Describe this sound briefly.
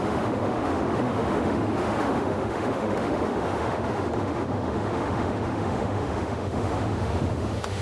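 Small motorboat under way at speed: a steady low engine drone beneath wind buffeting the microphone and water rushing past the hull.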